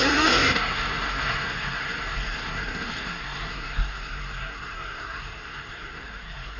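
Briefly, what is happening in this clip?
Yamaha dirt bike engine heard from the rider's helmet, revving up and falling back again and again as it is ridden through the gears, with a steady rush of wind over the microphone.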